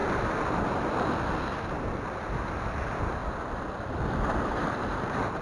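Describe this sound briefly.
Sea surf washing in and breaking against a rocky shoreline, swelling and easing with each wave, with wind buffeting the microphone.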